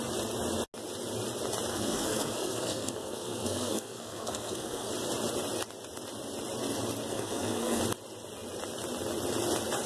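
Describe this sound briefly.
T-bone steak sizzling in avocado oil in a hot frying pan as it browns: a steady spattering hiss with scattered small pops.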